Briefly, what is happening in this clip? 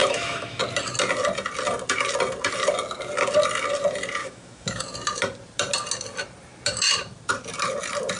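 Metal spoon stirring liquid in a ceramic bowl, scraping round the bottom in stretches that stop and start, with sharp clinks of the spoon against the bowl now and then.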